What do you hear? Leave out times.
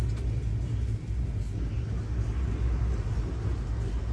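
Shatabdi Express passenger train running at speed, heard from inside the coach: a steady low rumble of wheels on the rails.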